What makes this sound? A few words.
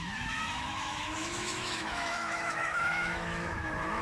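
drift car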